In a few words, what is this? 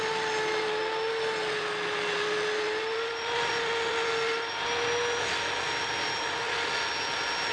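table saw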